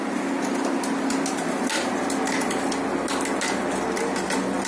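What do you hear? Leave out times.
A cat's claws scratching and catching on a sisal rope scratching post.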